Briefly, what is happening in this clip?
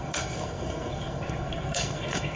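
Bolo machete chopping vegetation.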